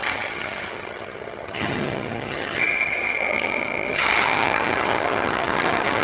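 Ice hockey rink sound: a heavy thud about one and a half seconds in, then a steady whistle blast held for about a second and a half, the referee's whistle stopping play, followed by a louder wash of rink noise.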